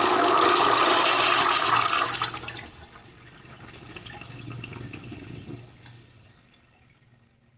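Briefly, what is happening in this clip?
Urinal flushed by its lever-operated flush valve.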